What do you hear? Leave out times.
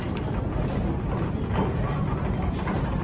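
Tray-return trolley rolling across a hard floor with a steady low rumble, the used plates and cutlery on it rattling and clinking.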